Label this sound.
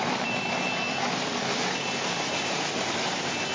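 reversing alarm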